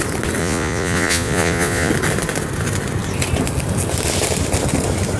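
Dried banana leaves burning under a wire grill, crackling steadily with fine pops, and two sharper snaps about a second apart near the start.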